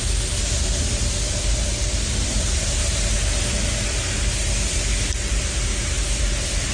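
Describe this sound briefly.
Steady rushing hiss of air in an automotive paint spray booth, with a constant low hum underneath.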